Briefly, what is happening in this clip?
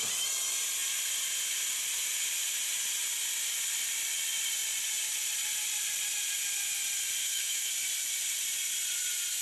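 Industry Nine Torch rear hub freewheeling: its pawls click into a 120-point drive ring (3 degrees of engagement) so fast that they make a loud, high, continuous buzz.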